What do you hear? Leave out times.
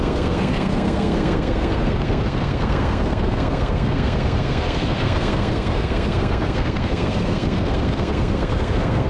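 Go-kart engines of a twin-engine ProKart running steadily.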